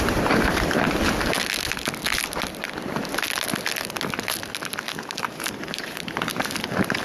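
Hiking boots crunching on snow over river ice in a steady walking rhythm, with many sharp, irregular crackles and clicks as the snow packs underfoot.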